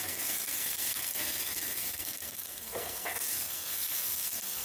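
Racks of pork ribs sizzling on the hot grate of a drum smoker as they are flipped over, with a few soft knocks about a second in and near three seconds.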